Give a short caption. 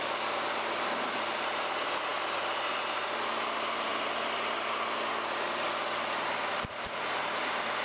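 Cabin drone of a Cessna 210D in flight, its six-cylinder Continental engine and propeller running steadily on the landing approach.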